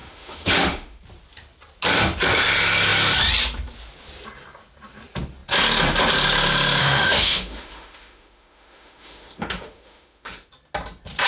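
Power drill-driver backing screws out of wooden wall studs: two runs of about a second and a half each, then a shorter burst near the end, with a few sharp knocks in between.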